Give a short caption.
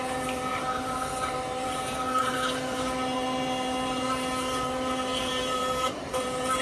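Sonic electric toothbrush buzzing steadily while brushing teeth.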